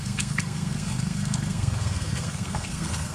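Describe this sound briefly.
Steady low engine rumble, with scattered faint clicks over it.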